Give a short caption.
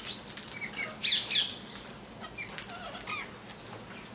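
A flock of rose-ringed parakeets calling in bursts of shrill, rapidly repeated screeches.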